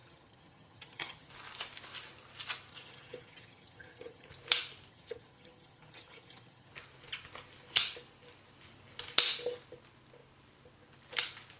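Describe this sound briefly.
Tap water running steadily over a redfish being rinsed in a steel sink.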